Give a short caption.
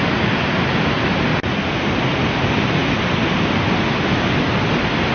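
Steady rushing of fast white water in a turbulent mountain river.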